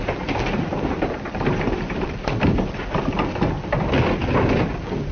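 Wooden glider wreckage dragged and scraped over rocky ground, with irregular knocks and clatter throughout.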